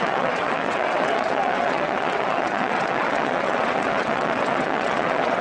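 Football stadium crowd cheering and applauding a goal: a loud, steady wash of many voices and clapping.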